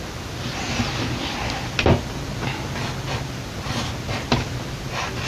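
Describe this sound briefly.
Pencil scratching on paper in short drawing strokes.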